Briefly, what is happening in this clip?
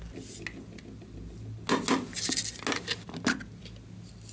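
Small plastic cases handled and opened by hand, with scattered clicks, rattles and crinkles.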